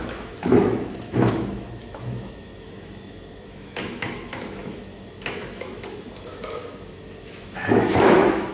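Hand-handling of a mini hot glue gun and craft materials on a model's base board and a wooden table: scattered knocks and thumps, with a louder, longer clatter near the end.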